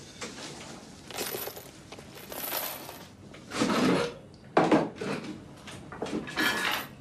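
Metal chain rattling and clinking in about five short bursts, some with a bright metallic ring: a shackle chain moving as the chained man shifts.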